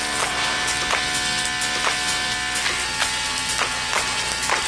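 Chuck eye roll steak sizzling on a hot cast-iron grill pan, a steady hiss with the fat popping and spitting at irregular intervals.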